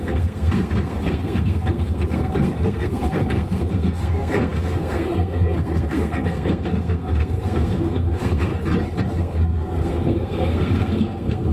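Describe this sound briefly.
Running sound heard from inside a Sapporo streetcar, M100-class car M101: a steady, even rumble of the tram's wheels and running gear in motion along the street track, with no stop or start.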